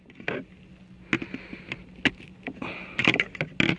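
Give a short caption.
Plastic parts of a handheld 12V car vacuum clicking, knocking and rattling as the nozzle piece is fitted back onto the body by hand, with the vacuum switched off. A faint steady low hum runs underneath.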